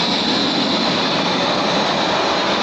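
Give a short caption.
Tram pulling away.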